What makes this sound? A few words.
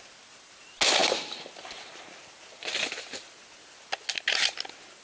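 shotgun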